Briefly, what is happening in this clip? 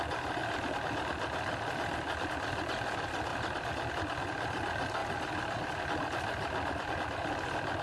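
Outboard motor on a small fishing boat idling steadily.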